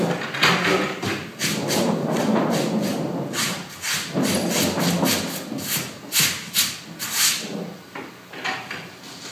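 Handling of a wooden battery-box lid: rubbing and scraping, a run of short sharp clicks and knocks, then a single louder knock near the end as the lid is swung open.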